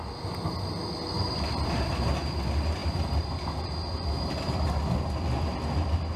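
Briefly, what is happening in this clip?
Bombardier Flexity trams passing close by on street track: the wheels rumble on the rails and squeal with a steady high tone on the curve.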